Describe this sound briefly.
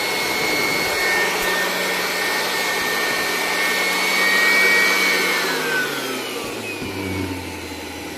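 Polymake 400 W handheld electric air blower running steadily with a rush of air and a high whine.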